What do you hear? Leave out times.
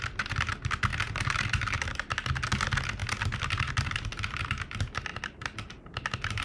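Fast continuous touch-typing on a Glove80 split ergonomic keyboard: a dense stream of key clicks at about 138 words per minute, broken by a few short gaps.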